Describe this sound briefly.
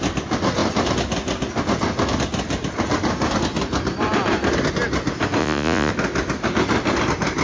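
Loaded Norfolk Southern coal hopper cars rolling past, their wheels hammering over a rail diamond crossing in a loud, rapid, continuous clatter.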